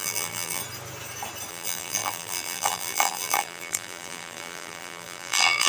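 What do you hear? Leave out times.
Chipping hammer knocking slag off a stick-welded bead on steel plate.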